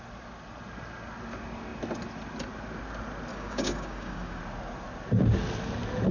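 Car windscreen wiper making a sweep across rain-wet glass, with two heavy thumps about a second apart near the end as the blade reaches the ends of its travel. Before it comes a sharp click, over a low rumble that slowly grows.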